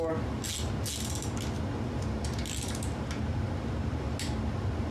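Torque wrench ratchet clicking in short runs as ARP head bolts on an LQ4 6.0 cylinder head are tightened in the first 25 ft-lb round, with a short falling squeak at the very start and a single sharp click near the end.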